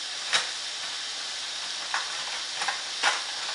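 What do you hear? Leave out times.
Slices of lean pork searing in oil in a frying pan.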